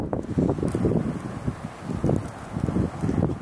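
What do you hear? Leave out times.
Wind buffeting the microphone.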